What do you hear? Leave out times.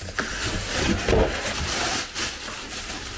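Plastic bag wrapping crinkling and styrofoam packing inserts rubbing and scraping as a cordless stick vacuum's main unit is unpacked, with a few knocks from parts bumping.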